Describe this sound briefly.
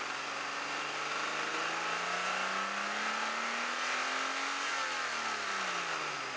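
Mazda 2.5-litre KL V6 engine being revved from idle again and again. The revs climb slowly, are held and fall back several times.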